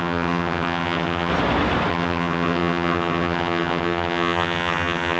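Steady traffic noise from a busy multi-lane city street: cars and buses passing in a continuous, even rush of engines and tyres.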